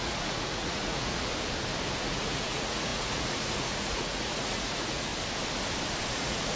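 Large, high-volume waterfall plunging into its pool: a loud, steady, unbroken rush of water.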